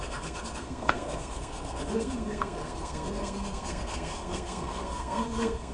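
Pencil strokes on paper: quick scratchy shading in runs, busiest near the start and again near the end, with a sharper tick about a second in.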